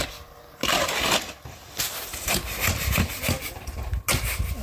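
A series of sharp knocks or blows, irregularly spaced and coming two or three a second at times, with brief gaps between clusters.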